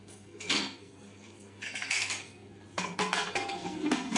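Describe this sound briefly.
Irregular metallic clanks and scrapes of a pressure cooker's lid and body being handled: the lid fitted on, the cooker moved about, and the lid taken off again.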